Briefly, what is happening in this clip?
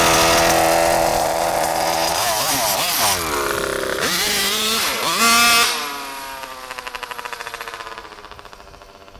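RCMAX 90cc two-stroke petrol engine of a large-scale HPI Baja RC buggy, heard close up, running loud and steady at high revs through its tuned exhaust pipe.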